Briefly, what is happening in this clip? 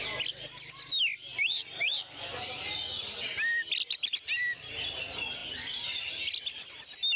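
Oriental magpie-robin (kacer) singing loud, fast 'tembakan' bursts.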